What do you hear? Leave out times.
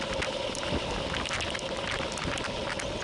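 Bicycle riding on a paved path, heard through a handlebar-mounted Cycliq Fly12 CE camera: steady tyre and wind rush with a constant hum, peppered with frequent small clicks and rattles from road vibration.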